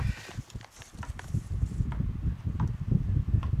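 Paper and a padded mailer envelope rustling and crinkling as a folded note is handled, with scattered small clicks over an uneven low rumble.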